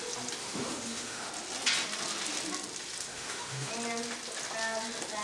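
Steak sizzling as it sears in a hot pan, a steady hiss, with one sharp knock about one and a half seconds in.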